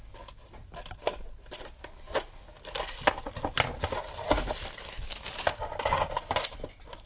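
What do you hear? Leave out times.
A hard plastic blister pack being cut with scissors and pried open by hand.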